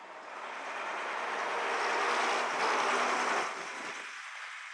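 Vintage double-decker bus engine driving past close by. It grows louder to a peak about three seconds in, then drops away abruptly about a second later.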